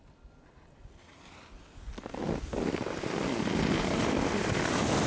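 Skis hissing and scraping over packed snow as a skier comes downhill toward the microphone, growing steadily louder, with wind on the microphone. A short rising-and-falling tone sounds right at the end.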